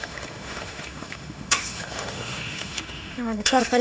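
Chital fish dumplings (muitha) simmering in spiced gravy in an uncovered pot, a soft steady bubbling, with one clink of a utensil about one and a half seconds in. A voice sounds loudly near the end.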